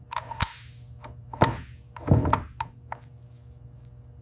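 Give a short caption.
Metal rifle parts handled during assembly: a metal bolt-carrier block slid into a rifle receiver, giving a string of sharp clicks and clacks with a few short scraping slides between them, over a faint steady hum.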